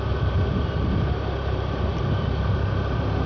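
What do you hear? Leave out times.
Motor scooter running steadily on the move, its engine mixed with road and traffic noise heard from the pillion seat.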